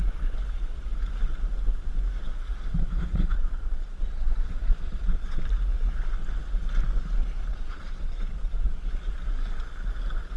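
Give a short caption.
Wind buffeting the microphone over the steady rush and lap of river current against an inflatable raft.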